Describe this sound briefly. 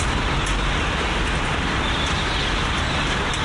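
Outdoor street ambience in the rain: a steady hiss over a low rumble.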